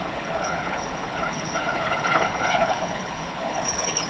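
Bogie passenger coaches rolling slowly past on the rails, with high, thin wheel squeals that come and go over the running noise.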